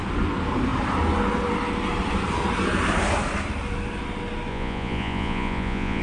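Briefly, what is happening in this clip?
Road traffic.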